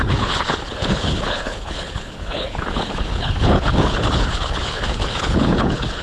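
Loud wind buffeting a moving microphone, a dense rumble with irregular knocks and rattles throughout.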